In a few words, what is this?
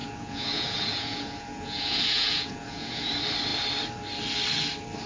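breathing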